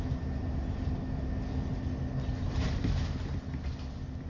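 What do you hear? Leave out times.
Scania L94UB city bus heard from inside the cabin near the back while driving: the rear diesel engine and drivetrain give a continuous low rumble whose note shifts in pitch a few times. A thin steady high whine runs underneath, with occasional rattles from the body.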